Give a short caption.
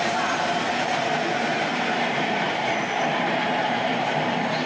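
Steady rumbling drone of a steamship's machinery heard inside the ship, with a few held humming tones, slowly growing louder.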